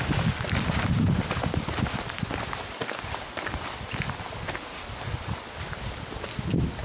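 Footsteps on a loose stony path, faint and irregular, growing quieter as the walker moves away.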